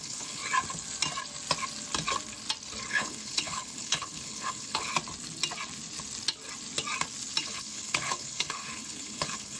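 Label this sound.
stirring food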